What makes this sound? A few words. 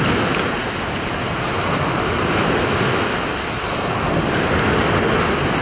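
waves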